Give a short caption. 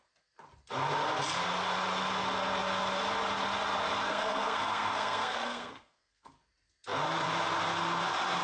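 Hand-held immersion blender puréeing boiled asparagus stalks into a sauce.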